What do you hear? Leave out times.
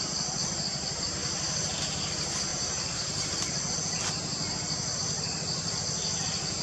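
Steady high-pitched chorus of insects, one strand pulsing regularly, over a steady low hum.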